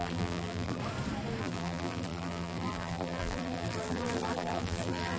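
Indistinct background talking over a steady low hum, with no clear words.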